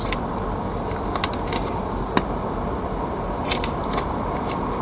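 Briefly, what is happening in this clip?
Steady low background rumble and hiss, with scattered light clicks and ticks coming in small clusters.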